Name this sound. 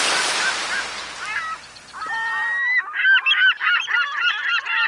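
bird flock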